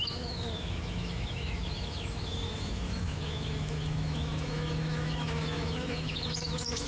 Soundscapes > Nature
250418 10h44 flying bugs West of Gergueil
Subject : At the edge between forest and field, there was a bush with a fair bit of bug activity. Date YMD : 2025 04 18 12H Location : Gergueil France. Hardware : Tascam FR-AV2, Rode NT5 ORTF Weather : Half clear half cloudy. Processing : Trimmed and Normalized in Audacity. Probably some fade in/out.
countryside, rural, Tascam, FR-AV2, cote-dor, country-side, field, bugs, ORTF, france